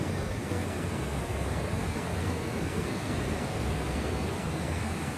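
Steady rush of a waterfall cascading into a rock gorge pool.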